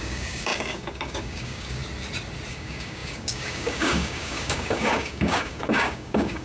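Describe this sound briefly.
A hand-held block rubbed over the thin wooden core of a sword scabbard in a long, uneven series of scraping strokes.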